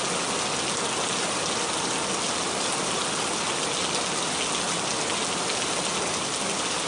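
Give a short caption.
Steady rain, an even hiss that runs on unchanged.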